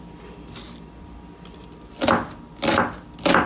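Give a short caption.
Kitchen knife chopping on a cutting board.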